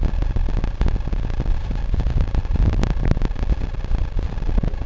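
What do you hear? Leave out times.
Loud, steady rumbling noise buffeting the microphone.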